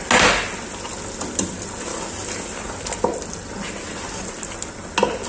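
Wooden spoon stirring chicken and vegetables in a large aluminium stockpot, knocking against the pot: two loud knocks near the start, then a few fainter ones. A steady sizzle of the food frying runs underneath.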